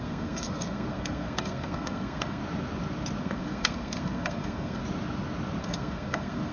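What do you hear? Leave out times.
A steady low hum of running equipment, with scattered small metallic clicks and taps as a hex key works the adjustment screws of a laser's spring-loaded mirror mounts.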